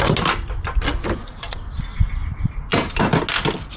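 Handling noise: several clusters of sharp clicks and knocks, near the start, about a second in and again about three seconds in.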